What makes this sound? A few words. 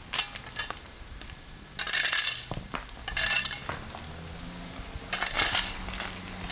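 shovel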